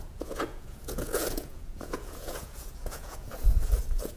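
Orange cardboard gift box and its ribbon being handled and untied: light rustling and scraping, with a dull thump about three and a half seconds in.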